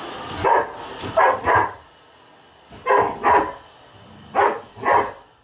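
Xoloitzcuintli (Mexican hairless dog) barking at a running hair dryer: seven sharp barks, one then three pairs. The dryer's steady blowing stops about two seconds in.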